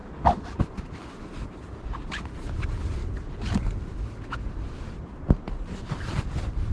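Rustling of a gear bag and tent fabric being handled, with scattered light clicks and knocks, a few of them sharper, about one every second or so.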